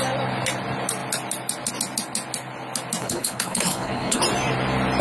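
Rapid light clicks and taps of a lead-acid battery's hard plastic lid being pressed and tapped down onto its case, about five a second for roughly three seconds, then thinning out, over a steady low hum.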